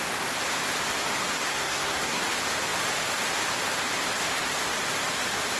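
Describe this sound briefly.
Heavy rain falling steadily on wet grass and mud, with a stream of rainwater pouring down and splashing into the grass.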